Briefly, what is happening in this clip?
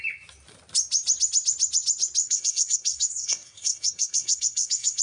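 Brown-throated sunbird (kolibri kelapa) singing in fast, high-pitched trilled phrases of rapidly repeated notes.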